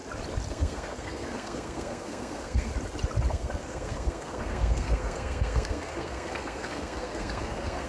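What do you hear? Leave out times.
Shallow mountain stream trickling and babbling over stones, faint and steady.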